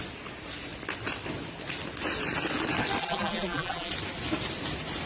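A plastic bag crinkling and rustling in the hands, with a few light clicks in the first two seconds.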